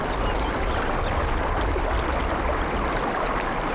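Small creek's water rushing steadily over rocks in a shallow riffle.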